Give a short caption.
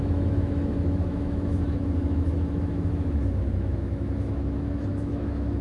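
Volvo B7TL double-decker bus running under way, heard on board.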